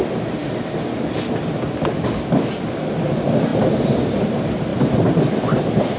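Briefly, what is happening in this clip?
Running noise heard inside a NJ Transit Multilevel II passenger coach: a steady rumble of the car on the rails, with a few sharp clicks and two brief faint high-pitched squeals from the wheels.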